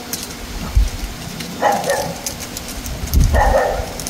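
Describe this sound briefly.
A cat meowing in drawn-out calls.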